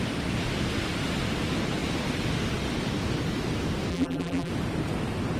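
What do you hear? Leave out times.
Surf breaking and washing over a rocky, cobbled shore in a steady roar that swells as each wave comes in, with wind buffeting the microphone.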